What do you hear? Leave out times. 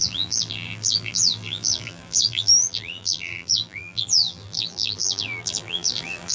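Caged sanger finch singing.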